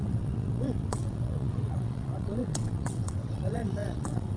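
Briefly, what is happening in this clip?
A woven cane ball being kicked back and forth in play: about seven sharp knocks spaced irregularly, with faint voices calling between them over a steady low background rumble.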